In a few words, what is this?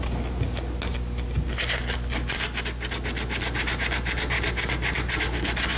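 sandpaper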